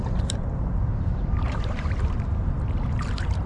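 Steady low rumble of wind buffeting the microphone, with a few faint clicks and handling noises from the fishing rod and spinning reel.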